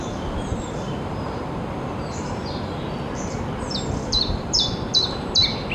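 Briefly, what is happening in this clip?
Woodland songbirds calling and singing over a faint steady background hiss.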